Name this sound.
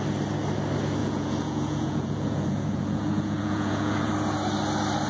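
wood chipper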